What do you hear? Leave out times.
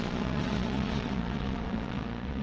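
Boeing 747-400 airliner's four General Electric CF6-80C2 turbofans at takeoff climb power as the jet passes overhead.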